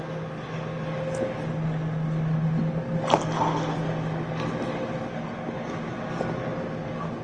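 Electric sewing machine running as it stitches through satin, heard as a steady low machine drone that swells in the middle, with one sharp click about three seconds in.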